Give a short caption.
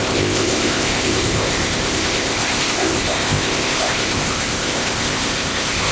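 Steady, even hiss of background noise, with faint hums coming and going.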